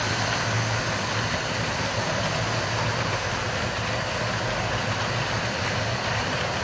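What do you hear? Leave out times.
HO-scale Norfolk & Western SD9 model locomotive running past with its train: a steady, fairly quiet whir with a low hum from the motor and wheels on the track, under camera hiss.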